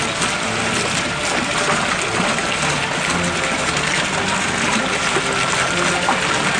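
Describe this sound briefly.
Running, splashing water, a steady trickling wash, with faint voices of people in the background.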